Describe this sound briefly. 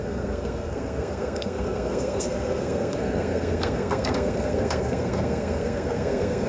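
Chopped garlic and red chilies sizzling steadily in oil in a frying pan.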